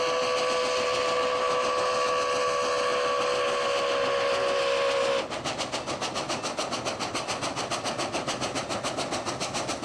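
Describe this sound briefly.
Milwaukee Road 261, a 4-8-4 Northern steam locomotive, blowing its steam whistle as it runs toward the listener.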